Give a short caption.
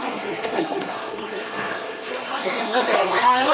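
Crowd chatter: many people talking at once, close around, with voices overlapping into a continuous babble.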